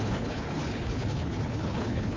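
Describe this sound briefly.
A train passing close by with a steady, loud rumble of wheels on rail and a clickety-clack over the joints.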